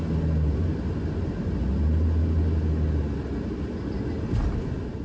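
Mercedes Sprinter-based Thor Sanctuary camper van driving on beach sand: a steady low drone from engine and tyres. Two knocks come near the end, the first the loudest moment.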